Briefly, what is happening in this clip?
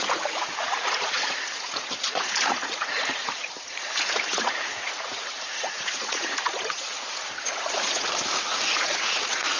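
An inflatable rubber boat being rowed through water, with small splashes and knocks of the oars.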